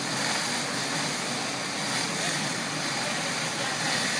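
Steady, even rushing noise with a low hum beneath it and no distinct events: the background sound of a building fire being fought with hose streams.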